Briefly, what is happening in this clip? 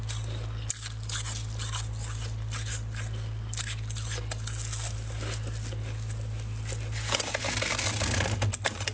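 Freezer frost crunching as a plastic-gloved hand scoops and squeezes it in a metal pot.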